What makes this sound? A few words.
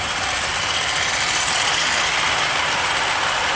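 model train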